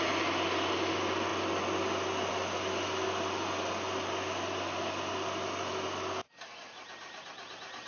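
Container truck's diesel engine running hard and steady as it labours up a steep, slippery grade. About six and a half seconds in, it cuts off abruptly and a quieter truck engine takes over, slowly growing louder.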